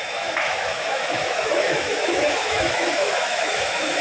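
Steady rushing hiss of water spraying from a demonstration kitchen shower head into a plastic tub, with faint indistinct voices.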